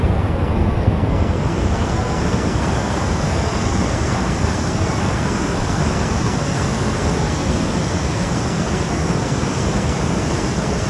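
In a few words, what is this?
creek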